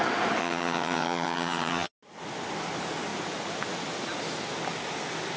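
Steady outdoor rushing noise, like wind on the microphone or distant traffic. It cuts out completely for a moment about two seconds in, then returns a little quieter with a faint low hum underneath.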